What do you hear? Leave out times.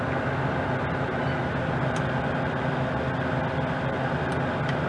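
Steady machine hum with several steady low tones, from an appliance running nearby, with a few faint ticks as the impulse sealer's arm is held down on a mylar bag.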